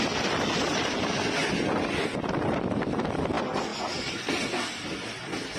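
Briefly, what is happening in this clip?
Passenger train of Pakistan Railways running at speed, heard from inside a coach by an open window: steady running noise of the wheels on the rails.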